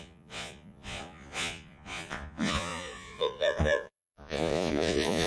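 A person laughing: breathy, wheezing laughs about two a second that turn into voiced laughter. After a short break near four seconds, a louder, noisy jumble of sound follows.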